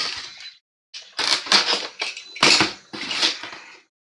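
A large white cardboard box being handled and laid flat: a few short bursts of cardboard scraping and rustling, ending about half a second before the end.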